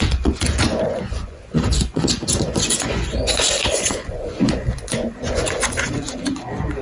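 Pages and plastic envelope sleeves of a ring binder being turned and handled: paper and plastic rustling, with many small clicks and taps.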